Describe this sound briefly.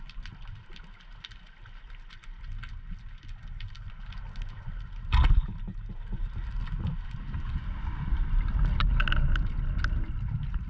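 Underwater sound picked up by a diver's camera.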